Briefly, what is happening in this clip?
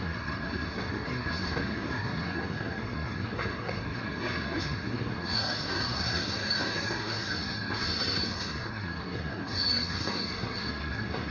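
Freight cars rolling past on steel wheels, a steady rumble with wheels squealing on the rails.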